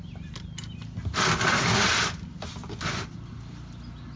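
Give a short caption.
Hand and tool handling noises while working on a car's rear differential plug from underneath: four short rustling, scraping bursts with a few light clicks between them, over a steady low hum.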